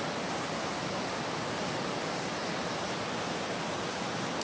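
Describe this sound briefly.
Whitewater river rapids rushing: a loud, steady wash of fast water that does not change.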